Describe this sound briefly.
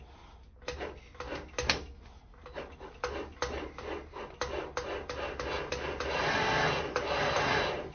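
Thin 0.6 mm stainless steel sheet rolled between the wheels of a swaging machine as its edge is turned inward.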